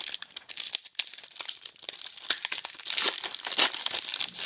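Foil trading-card pack being torn open and crinkled in the hands: a dense, sharp crackle of foil that dies away shortly before the end.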